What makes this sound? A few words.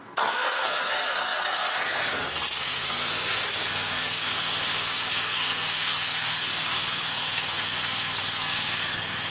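engine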